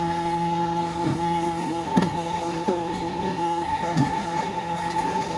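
Steady electrical hum made of several held tones, with a few light knocks and clicks over it.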